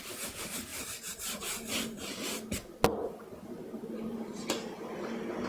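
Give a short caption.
Pigment being scrubbed with a brush over an inked, carved woodblock, swelling louder before it stops; after a quieter pause with a few light clicks as paper is laid on the block, a baren is rubbed hard and fast back and forth across the back of the paper, taking the impression from the key block.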